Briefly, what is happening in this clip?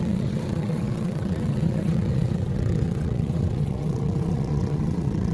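A pack of racing go-kart engines running hard as the karts pass and go round a dirt-track turn, a loud, steady drone.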